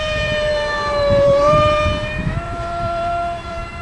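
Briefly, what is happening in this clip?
Electric motor and propeller of a foam RC F-15 Eagle model whining steadily in flight, powered by a Grayson Super Mega Jet motor.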